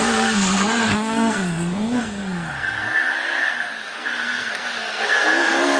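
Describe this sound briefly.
Ford Sierra RS500 Cosworth rally car's turbocharged four-cylinder engine revving hard, its pitch rising and falling again and again through gear changes, with tyres squealing as the car slides through corners.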